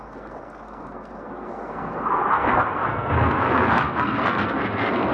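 Jet noise from Red Arrows BAE Hawk T1 trainers, powered by Rolls-Royce Adour turbofans, as they fly past. The roar builds over the first two seconds and stays loud for the rest.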